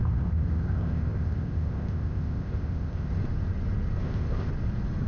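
Steady low rumble inside the cockpit of a Gulfstream G650 rolling out on the runway after landing.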